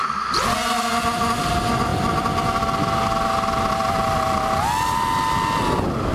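Brushless motors of a 250-size FPV quadcopter (Cobra 2204 2300KV, Lumenier 5x4x3 props) whining over a rush of wind and prop wash. The pitch rises about half a second in, holds steady, steps up near the five-second mark, dips a second later and climbs again near the end as the throttle changes.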